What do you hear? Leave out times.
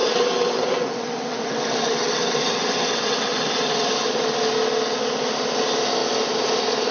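Wood lathe humming steadily as a turning tool cuts a square cherry blank round into a cylinder. The cutting hiss comes in long passes with short breaks between them.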